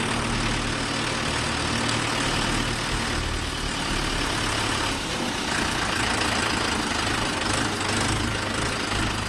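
Mahindra Yuvo Tech+ 585 4WD tractor's diesel engine running steadily.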